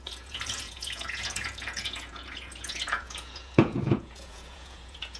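Watery black paint wash poured from a bottle over a foam model in a metal pan, splashing and dripping. A brief loud knock a little past the middle.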